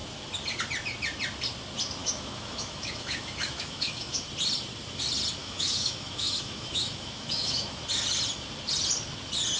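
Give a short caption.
Pacific parrotlet chattering to itself: a string of short, high chirps in bursts, with a few brief pauses.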